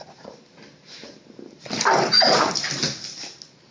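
A dog's sudden loud snarling outburst about one and a half seconds in, lasting over a second, after faint shuffling: an older dog telling off a pestering young Doberman that she has had enough.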